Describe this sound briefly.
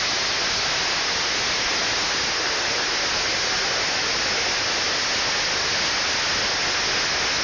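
Floodwater of a river in spate rushing past, heard as a loud, even hiss that never breaks.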